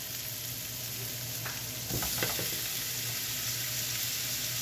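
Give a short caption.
Sliced zucchini sizzling as it fries in a pan with butter, garlic and herbs.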